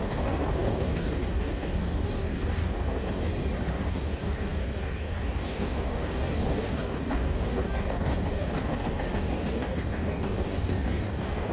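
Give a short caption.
Freight train cars rolling past at close range, the wheels on the rails giving a steady, continuous noise with a strong low rumble.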